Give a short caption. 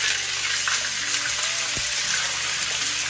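Pieces of salted fish (makayabu) frying in hot oil in a non-stick pan.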